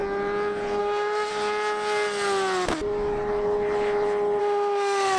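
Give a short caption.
Motorcycle engines at full throttle, one after another, as bikes pull wheelies past on a runway.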